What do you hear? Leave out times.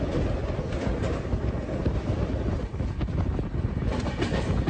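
Indian Railways express passenger train running along the track: a steady rumble of wheels on rails, with clicks from the wheels passing over rail joints.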